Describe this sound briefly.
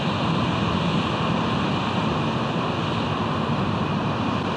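Steady wash of wind and ocean surf, even and unbroken, with no eagle calls.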